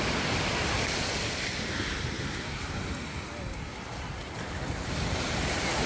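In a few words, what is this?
ocean waves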